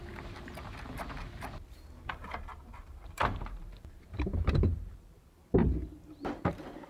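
Rattles, clicks and knocks of a campervan's roll-out awning and its support legs being set up. The hardest thud comes about five and a half seconds in.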